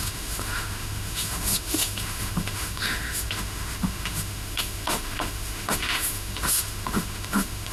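A crayon scratching across paper in short, irregular strokes as green marks are scribbled into a drawing, with a few light taps of the stick on the paper.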